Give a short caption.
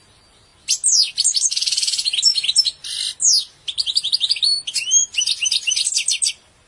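European goldfinch singing.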